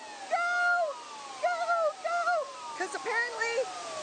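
Flood warning siren sounding a repeated falling wail, a new fall starting about every second, the signal to get clear of the rising river. Shouting voices come in over it.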